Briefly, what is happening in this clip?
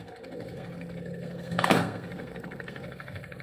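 Kent RO water purifier's booster pump starting and running with a steady hum and a fast, even pulsing, right after its filter-timer reset switch is pressed to clear the timer beep.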